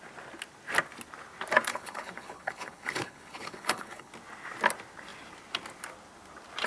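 Engine-bay wiring harness in black plastic loom being grabbed, pulled and bent by hand, giving irregular clicks, rustles and scrapes about once a second.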